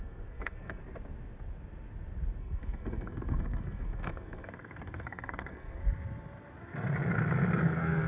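1/10-scale Toyota Land Cruiser 80 RC crawler with a 540 brushed electric motor crawling over sand and gravel, with scattered clicks and crunches. About six and a half seconds in, a louder, steady whine from the motor and gears sets in as the truck drives close.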